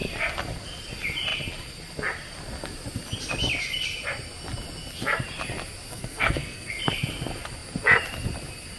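Repeated short animal chirps and squeaks, several sliding down in pitch, over a steady high whine, with scattered faint clicks.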